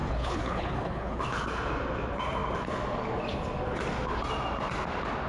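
Pickleball paddles striking the plastic ball in a doubles rally: a series of sharp knocks every half second to a second, echoing in a large indoor hall.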